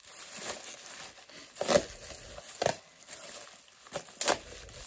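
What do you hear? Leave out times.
Plastic bubble-wrap packing bag crinkling and crackling as it is slit with a pocket knife and pulled open by hand.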